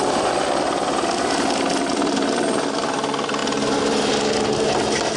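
Turbocharged rally car engine driving hard past on a gravel special stage: a steady engine note with rapid, even firing pulses.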